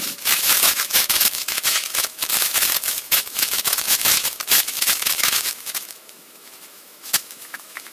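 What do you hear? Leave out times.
Plastic tarp rustling and crinkling as it is handled and smoothed on the ground.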